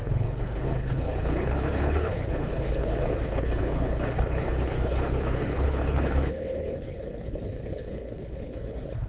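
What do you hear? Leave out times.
Motorcycle engine running on the move, under a steady rush of noise.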